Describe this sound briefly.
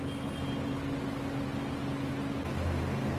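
Heavy diesel engines of a Vögele asphalt paver and a Scania dump truck running steadily at a paving site.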